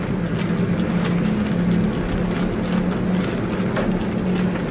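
Plastic bag rustling and crinkling as it is twisted and tied off with a strip of inner-tube rubber, over a steady low engine hum.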